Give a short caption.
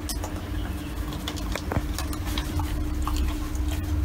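Dog chewing on a freshly killed mouse, with scattered wet clicks and crunches.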